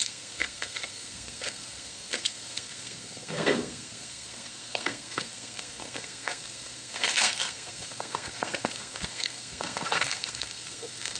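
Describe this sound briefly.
Parcel unboxing: a taped cardboard box cut open with a snap-off utility knife and torn apart, heard as faint scattered clicks, scrapes and tearing, with a few louder snaps and rustles and a plastic bag crinkling.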